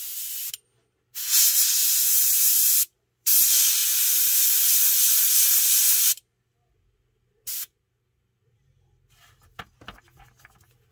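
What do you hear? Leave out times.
Master airbrush spraying paint in on-off bursts of hiss, the trigger pulled and released.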